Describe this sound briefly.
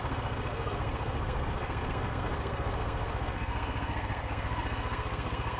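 Small petrol engine of a portable bandsaw mill running steadily at idle.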